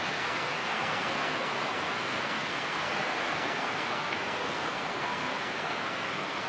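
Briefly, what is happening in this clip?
Steady rainstorm rain, an even hiss that does not let up.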